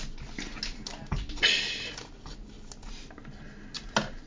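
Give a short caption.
Trading cards and their packaging being handled.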